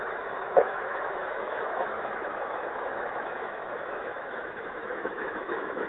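Grain hopper wagons of a freight train rolling past over the rails, a steady rolling noise heard thin through a basic phone camera's microphone, with one sharp click about half a second in.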